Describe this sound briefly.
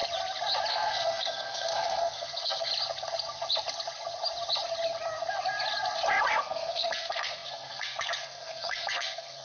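Common quail calling: a dense, continuous run of overlapping short chirps and clicks.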